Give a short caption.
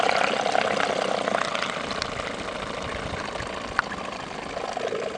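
Radio-controlled model steam paddle steamer running on the water: a steady watery hiss and churn from its paddle wheels and steam plant, fading as the boat draws away.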